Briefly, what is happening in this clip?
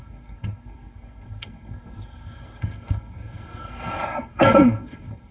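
Nylon zip ties being pulled tight around wiring inside a cassette deck.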